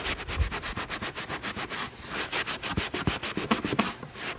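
A cloth rag dampened with furniture polish rubbed quickly back and forth over the side of a cardboard box, rubbing off grime: a fast, even run of swishing strokes, several a second, with brief pauses about two seconds in and again near the end.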